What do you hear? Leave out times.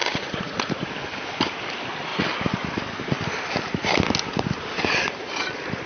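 Irregular footsteps and knocks on stony, gravelly ground.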